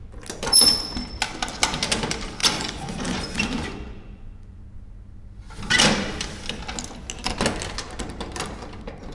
Sound effects > Objects / House appliances
Mailbox opening and closing
This is our (metal) mailbox in the stairwell being unlocked, opened, closed and locked.
closing, door, mailbox, metal, opening